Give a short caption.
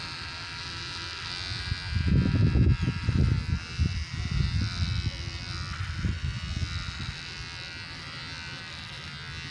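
Xiaomi Mi beard trimmer running with a steady high buzz as it cuts through beard hair.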